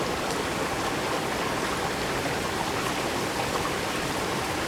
SBG, Les Llobateres - Monte
Ambiente en el monte, en lo alto de la riera de Les Llobateres.